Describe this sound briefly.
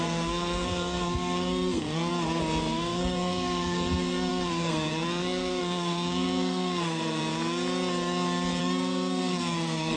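Two-stroke brush cutter with a nylon cord head running near full throttle while cutting grass.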